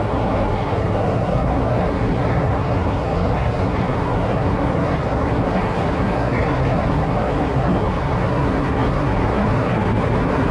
Ōsaki, Shinagawa-ku, Tōkyō-to, Japonia - Roadworks
Roadworks near the Oosaki station.
Tōkyō-to, Japan, February 2015